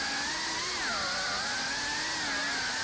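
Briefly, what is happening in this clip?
Brushless motors and ducted propellers of a GEPRC Cinelog 35 cinewhoop drone whining in flight over a loud hiss.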